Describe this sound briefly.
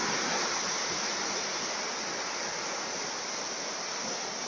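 Rough hurricane surf.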